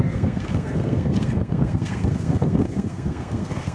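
Wind buffeting the microphone in a dense, steady low rumble. Near the start come a few faint gliding cries from yellow-legged gulls circling overhead.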